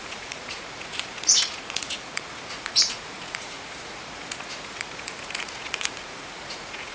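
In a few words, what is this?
parrotlet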